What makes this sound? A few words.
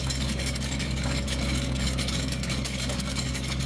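skid steer loader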